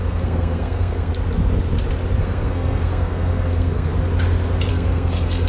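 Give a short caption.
Dodge Challenger Scat Pack's 6.4-litre Hemi V8 idling steadily with its mufflers removed (muffler delete), a low, even exhaust note.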